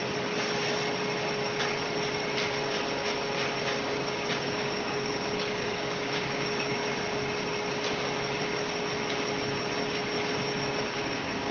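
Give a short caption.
Steady machine drone with a constant high whine, from equipment running on a concrete pour.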